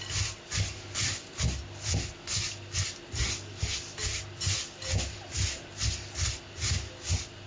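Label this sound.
spatula stirring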